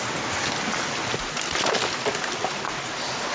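Dry wooden sticks knocking and cracking against each other, with scattered clicks and a louder clatter about halfway through.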